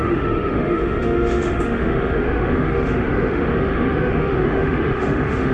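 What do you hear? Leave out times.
Daejeon Metro Line 1 subway train running at speed through a tunnel, heard from inside the car: a steady rumble and roar of wheels on rail, with a faint steady hum on top.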